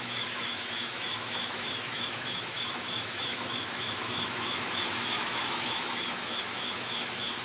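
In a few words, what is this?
insect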